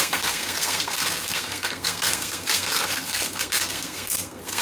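Thin plastic mailer bag crinkling and rustling in irregular crackles as it is cut open with scissors and handled, with the bubble-wrapped package inside rustling against it.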